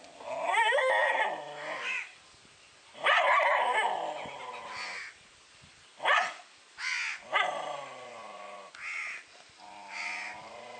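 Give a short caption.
A dog barking repeatedly at its own reflection, taking it for another dog: about a dozen barks with pauses between, some short and some long and drawn out.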